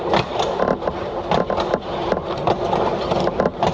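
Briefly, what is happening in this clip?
DP-class diesel railcar running along the line: a steady rumble with frequent sharp, irregular clacks and rattles.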